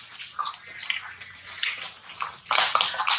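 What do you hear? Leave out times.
Long-tailed macaque chewing and biting leafy greens: irregular soft crunching and clicking.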